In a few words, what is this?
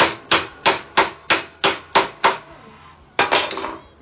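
hammer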